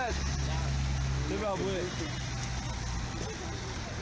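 Street traffic noise with a motor vehicle's steady low engine hum that fades out about three seconds in. A person's voice calls out twice, near the start and about halfway through, louder than the traffic.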